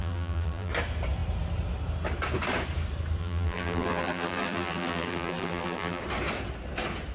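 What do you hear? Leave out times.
Loading-dock noise: a steady low rumble of forklift and truck engines running.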